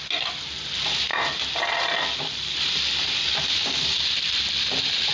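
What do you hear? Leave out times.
Boiled potatoes scraped into a metal kadhai of frying peas and paneer and stirred with a metal slotted spoon: the spoon scrapes and clatters against the pan over sizzling oil.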